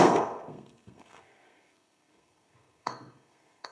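A golf driver with a light, 45-inch build strikes a ball in a full swing: one loud, sharp crack just after the start that rings briefly in the small room as the ball hits the simulator screen. Two small, clinking clicks follow near the end.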